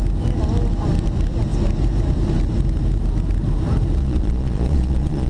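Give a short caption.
Steady low rumble of a jet airliner's cabin on approach: engine and airflow noise.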